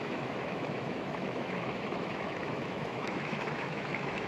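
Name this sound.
stream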